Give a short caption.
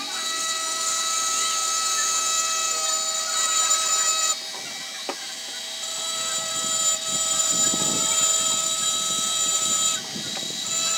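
Rotary tool with a flexible-shaft handpiece running with a steady high whine while its small bit grinds letters into a glass bottle.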